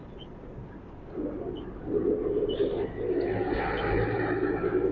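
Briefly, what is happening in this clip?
Engines of heavy trucks loaded with containers running as a convoy drives past on a dirt track.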